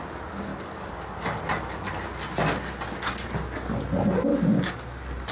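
Domestic pigeons cooing, one low wavering coo about three and a half to four and a half seconds in, with a few short sharp clicks before and after it.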